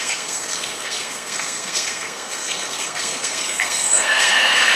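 A scuba tank valve cracked open about four seconds in: high-pressure air rushes through the fill hose into a PCP air rifle's reservoir with a steady hiss and a held whistling tone. Before that come light clicks and handling knocks as the hose and tank are set up.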